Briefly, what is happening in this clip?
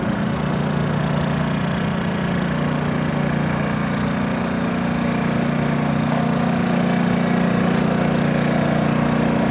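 An engine running steadily at idle, a low even hum that holds at one pitch.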